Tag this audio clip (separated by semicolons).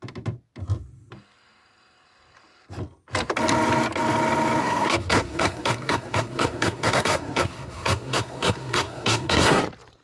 paper; print; printer